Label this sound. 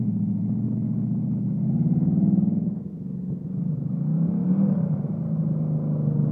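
V8 engine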